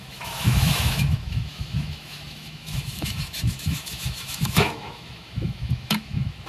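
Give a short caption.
A knife sawing and scraping through a nurse shark's tough, rough skin to cut off its fins.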